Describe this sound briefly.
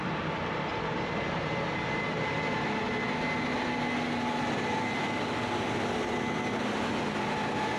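Case IH combines driving past, their diesel engines running steadily with a high whine over the engine note.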